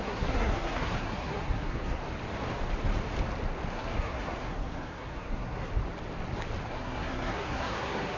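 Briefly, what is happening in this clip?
Rushing, splashing water of a Riva 75 Perseo motor yacht's bow spray and wake running at speed, with wind rumbling on the microphone. The hiss of the water swells and eases several times.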